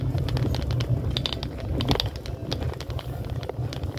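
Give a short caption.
Steady low rumble of wind buffeting a phone's microphone outdoors, with irregular light clicks and taps scattered through it.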